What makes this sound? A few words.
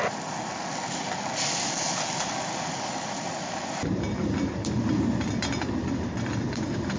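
cooking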